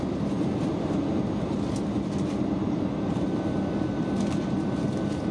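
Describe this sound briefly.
Cabin noise inside an Airbus A320 on final approach: the steady rushing of airflow and its CFM56 turbofan engines, with a strong low hum and a faint high whine.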